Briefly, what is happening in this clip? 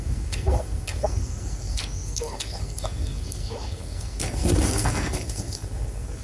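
Spurfowl foraging on a wooden stump and in dry leaf litter: faint scattered taps and scratches.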